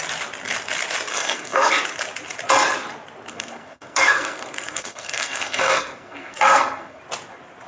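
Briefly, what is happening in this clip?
A dog barking in a string of short barks, with pauses between them.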